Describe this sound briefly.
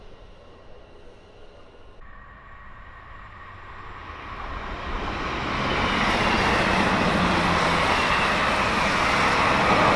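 A South Western Railway Class 450 Desiro electric multiple unit pulls out of the platform with the whine of its traction motors, which shift in pitch as it moves off.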